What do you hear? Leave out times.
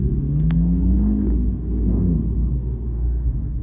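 A car engine running close by.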